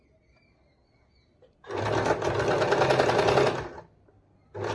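Usha sewing machine stitching a quarter-inch seam in shirt fabric, in two runs: it starts about two seconds in, runs for about two seconds, stops briefly, and starts stitching again near the end.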